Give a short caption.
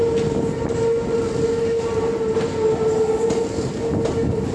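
Hankyu shunting locomotive moving maroon Hankyu railcars slowly through the yard, with a steady drone held throughout and scattered clicks of wheels over rail joints and points.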